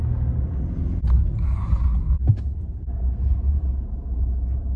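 Truck driving along: a steady low rumble of engine and road, with a few faint knocks.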